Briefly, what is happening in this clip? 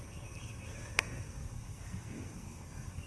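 Low rumble of wind on the microphone.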